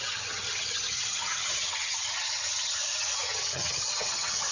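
Kitchen faucet running into a glass bowl of corn kernels as a hand stirs them to rinse them: a steady, soft splashing hiss. A single knock sounds a little under four seconds in.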